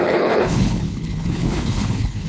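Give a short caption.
Engines of three engine-swapped small cars in turn. First a turbocharged drag car accelerates hard.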